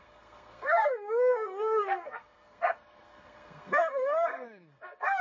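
Husky-type dog vocalizing in three or four long, wavering howl-like calls that rise and fall in pitch. The longest comes about a second in, a short yip follows near three seconds, and two more calls come near the end.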